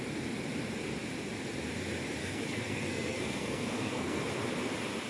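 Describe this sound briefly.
Ocean surf breaking and washing up a sandy beach in a steady rush, with wind buffeting the microphone.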